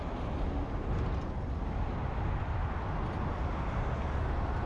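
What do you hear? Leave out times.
Steady wind rush on the action camera's microphone while riding an e-bike through city traffic, with the general noise of passing road traffic.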